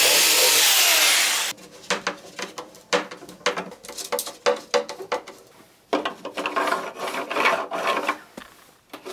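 Corded power drill running into the wooden panel, stopping about one and a half seconds in. Then a string of knocks and scraping as a 3D-printed plastic rail is handled and set against the wood.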